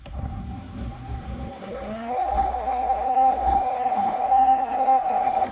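Electric skateboard hub motor spinning free under remote throttle. Its whine rises in pitch over about two seconds, holds steady for about three seconds, then stops abruptly near the end.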